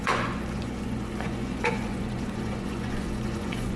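Pork frying with a low sizzle in a nonstick pan while a wooden spatula stirs it. The spatula knocks sharply against the pan twice, just after the start and again a little under two seconds in.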